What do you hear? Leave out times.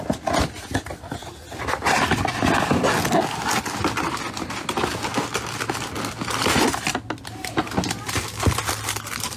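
A cardboard trading-card mega box being torn open by hand and its foil-wrapped packs pulled out: scattered handling clicks and taps.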